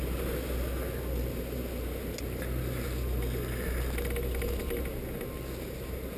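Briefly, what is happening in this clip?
Steady low rumble of a moving chairlift chair heard through a GoPro camera fixed to it, with wind on the camera.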